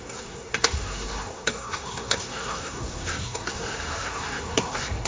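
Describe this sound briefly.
A steel ladle stirring and scraping ginger, garlic and chillies frying in hot oil in a stainless steel pan: a steady sizzle under quick metal-on-metal clicks.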